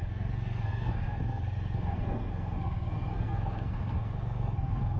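Motorcycle engine running steadily, a loud, even drone with no clear revving.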